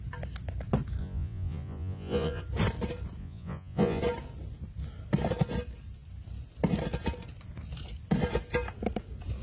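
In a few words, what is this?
digging tool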